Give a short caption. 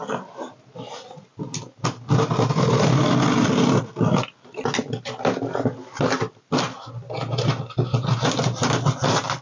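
A cardboard shipping box being handled and opened, with knocks and scrapes of the box against the table.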